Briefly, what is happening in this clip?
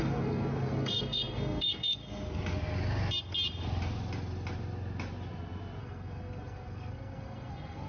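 Road traffic passing on an open road.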